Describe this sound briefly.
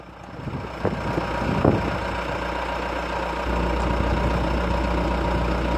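Diesel engine of a red wheeled loader running steadily.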